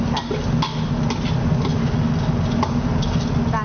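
Spatula scraping and knocking in a metal wok as long beans are stir-fried with shrimp paste and dried shrimp, sizzling, with a steady low hum underneath.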